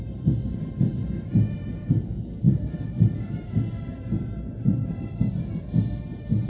Colegio Militar, La Paz - Colegio Militar
por Fernando Hidalgo